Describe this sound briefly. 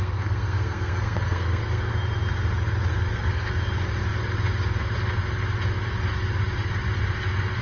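Sugarcane harvester and the tractor hauling its cane wagon, engines running steadily some distance off, a low even hum with no changes.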